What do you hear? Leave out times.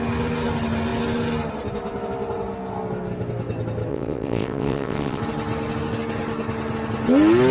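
Polaris Indy 650 snowmobile's three-cylinder two-stroke engine with triple expansion pipes, running at part throttle along the trail.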